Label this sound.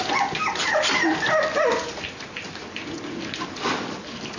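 puppy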